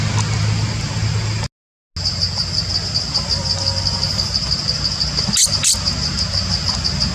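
Insects chirring: a steady, fast-pulsing high buzz, over a low rumble, cut off briefly about one and a half seconds in. Near the end, two short, sharp high-pitched chirps come a third of a second apart, the loudest sounds.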